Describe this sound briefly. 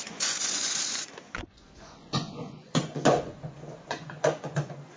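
TIG tack-welding an aluminum cowl seam.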